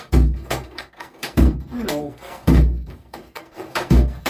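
Drawers and tool boxes being opened, shut and rummaged through during a search for Allen keys: four heavy thuds about a second apart among lighter clicks and rattles.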